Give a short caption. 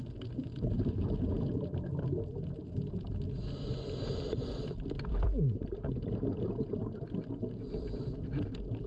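A scuba diver's breathing heard underwater through a camera housing: a steady low rumbling gurgle of exhaled bubbles, broken by a few short hisses from the regulator on inhalation.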